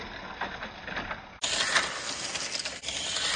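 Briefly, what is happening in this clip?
Fiskars StaySharp Max push reel mower's spinning reel whirring and clattering as it cuts grass, swelling and fading in repeated passes.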